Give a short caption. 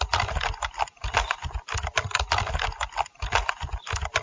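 Palm sap boiling hard in a large wok over a wood-fired clay stove, with dense, irregular crackling and popping over low thumps.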